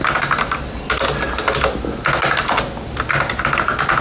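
Typing on a computer keyboard: soft key clicks in several quick bursts with short pauses between, as a word is typed out.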